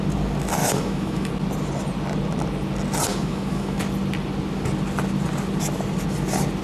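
Hands handling a cardboard smartphone box and working its paper seal strips loose, with two sharp taps, about a second in and again a little past three seconds, and a few faint ticks later. A faint steady hum lies under it.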